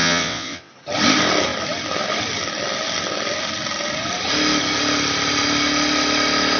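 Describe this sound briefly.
Jack JK-609S large-hook industrial lockstitch sewing machine stitching through fabric strips.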